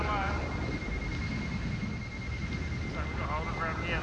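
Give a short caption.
Heavy wind rumble on the microphone of a hang glider in flight, with a steady high-pitched whistle held throughout. A voice breaks in several times, indistinct under the wind.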